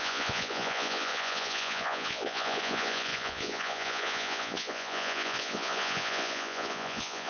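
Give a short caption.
Bare feet splashing and wading through a shallow rocky stream, over the steady rush of the running water, with sharp clicks now and then.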